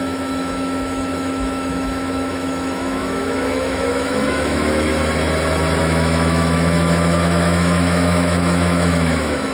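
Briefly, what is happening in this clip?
Antminer L3+ ASIC miner powering on.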